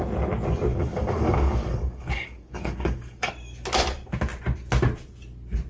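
Plastic salad spinner whirring as its basket of wet chopped lettuce spins, dying away about two seconds in. Then plastic clicks and knocks as the lid is taken off and the basket lifted out.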